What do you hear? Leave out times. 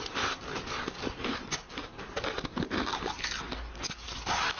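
Mouthfuls of soft, fluffy frost ice being bitten and chewed into a close lapel microphone: a dense, continuous run of squeaky crunches and crackles.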